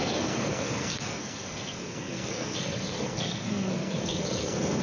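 Outdoor background noise with short high chirps repeating every half second or so, and one sharp click about a second in.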